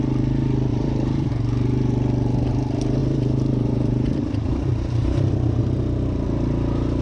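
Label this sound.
dirt bike engine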